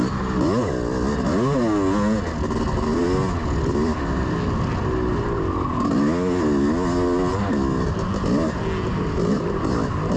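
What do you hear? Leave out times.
1986 Honda CR500's two-stroke single-cylinder engine being ridden hard in a motocross race. It revs up and drops back over and over, its pitch rising and falling with each burst of throttle and gear change.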